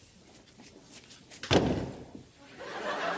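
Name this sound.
door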